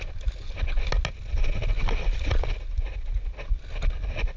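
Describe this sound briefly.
Mountain bike riding a dirt singletrack: tyres rolling over dirt and the bike rattling and clicking over bumps, over a steady low rumble.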